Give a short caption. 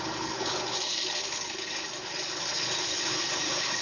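My Project benchtop wood band saw running, its blade cutting through a roughly 1 cm thick wooden paneling board.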